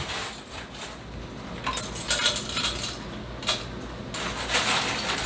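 Ice cubes clinking and rattling as they are scooped by hand from a freezer drawer, in scattered bursts with a few sharper clinks.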